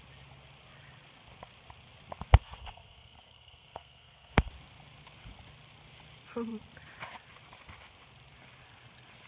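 A few sharp, isolated thumps over a quiet background, the loudest about two and a half and four and a half seconds in, and a short burst of voice near seven seconds.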